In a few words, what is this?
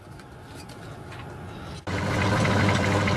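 cordless drill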